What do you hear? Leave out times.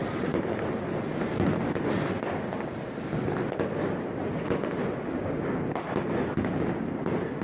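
Many fireworks and firecrackers bursting across the city at once: a dense, unbroken crackle and popping, with sharper single bangs standing out now and then.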